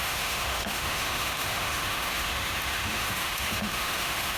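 Pork shoulder steaks frying in hot fat in a nonstick pan: a steady sizzle with small crackling pops. A sharp click comes about a second in and another near the end.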